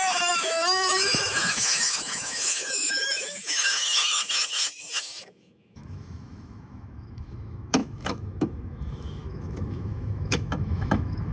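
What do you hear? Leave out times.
Milwaukee cordless cut-off tool with an abrasive wheel cutting through a steel bumper mounting bracket. Its high whine drops in pitch as the wheel bites and comes back up.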